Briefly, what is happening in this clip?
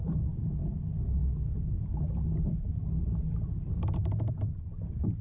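Choppy lake water slapping against the hull of a Native Titan 10.5 pedal kayak, over a steady low rumble. Scattered knocks come from the boat as the angler shifts and stands up.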